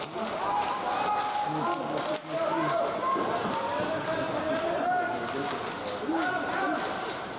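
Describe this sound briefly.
Indistinct voices of spectators and players in a hockey rink, overlapping throughout, with a few sharp knocks from play on the ice.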